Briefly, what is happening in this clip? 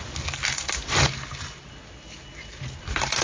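White butter slime with black glitter squeezed and stretched by hand, making short, uneven clicks in three bouts.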